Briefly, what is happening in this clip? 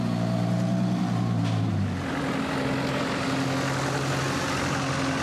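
Ferrari LaFerrari's 6.3-litre V12 running steadily at idle and low speed.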